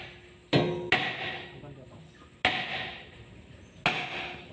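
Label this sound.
sledgehammer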